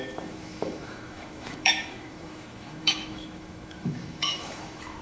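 Glassware and cutlery clinking at a dinner table: about five sharp, ringing clinks a second or so apart, over a faint steady hum.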